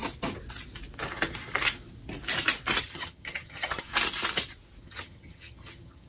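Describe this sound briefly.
Banknotes and the clear plastic pockets of a ring budget binder rustling and crinkling as cash is handled and slipped in and out.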